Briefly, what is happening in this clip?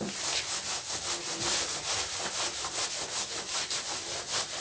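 Handheld whiteboard duster wiping marker writing off a whiteboard in quick back-and-forth rubbing strokes.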